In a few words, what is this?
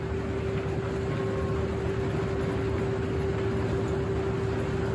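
sawmill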